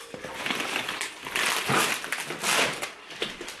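Crinkly plastic packaging being handled, with irregular crackling and rustling as groceries are moved.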